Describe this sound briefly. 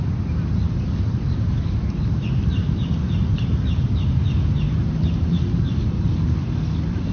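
Low steady outdoor rumble.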